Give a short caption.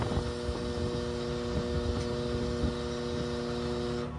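Ship's hydraulic deck crane and winch running under load as a heavy lander is lowered over the side: a steady humming drone made of several tones.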